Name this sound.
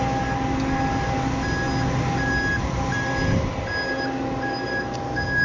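fire truck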